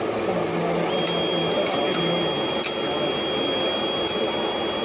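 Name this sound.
electric motor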